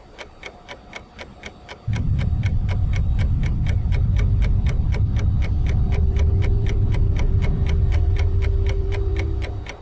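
Steady, even clock-like ticking in a tense film score. A deep low drone comes in about one and a half seconds in, a held tone joins midway, and both fade near the end.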